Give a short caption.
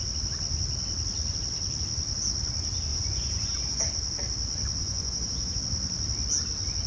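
Steady high-pitched chorus of insects.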